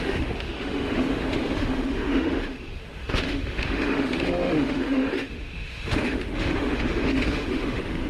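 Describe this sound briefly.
Mountain bike descending a rough gravel trail: tyres rattling over loose stones and the steady buzz of the rear freehub ratchet while coasting. The buzz and rattle drop out briefly several times.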